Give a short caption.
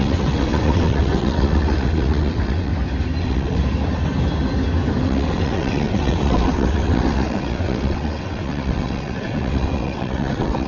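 Freight cars of a long Union Pacific mixed freight train, including hoppers, boxcars and tank cars, rolling past at speed. The wheels on the rails make a loud, steady rumble.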